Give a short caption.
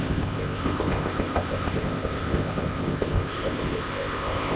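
Honda Transalp 750's parallel-twin engine running steadily under way, with wind buffeting the microphone.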